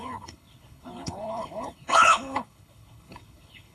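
Chickens clucking in a few short, wavering calls, with one louder, harsher call about two seconds in.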